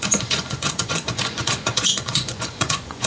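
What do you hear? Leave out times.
Small Phillips screwdriver driving tiny screws into a laptop's 2.5-inch drive bracket.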